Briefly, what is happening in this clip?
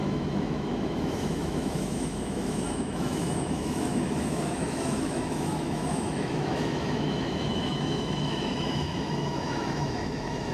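Stockholm Metro C15 train running at speed, heard from inside the car: a steady low rumble of wheels on rail.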